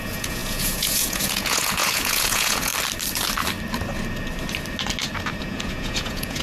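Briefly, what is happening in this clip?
Borax solution being mixed by hand.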